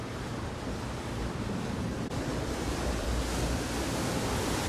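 Steady rush of water along a moving boat's hull, with wind buffeting the microphone.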